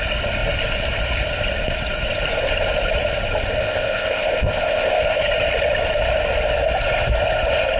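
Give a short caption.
Underwater ambience heard through a camera's waterproof housing: a steady, muffled wash of water noise.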